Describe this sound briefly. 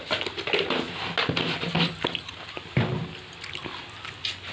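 A metal ladle clinking and scraping against a kadhai holding frying mushrooms and spice powder.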